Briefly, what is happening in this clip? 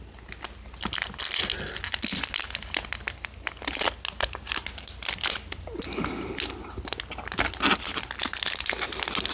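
Card-game booster pack wrappers crinkling and being torn open by hand, a dense irregular crackle that comes and goes throughout.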